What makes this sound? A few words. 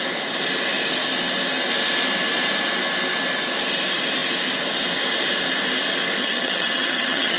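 helicopter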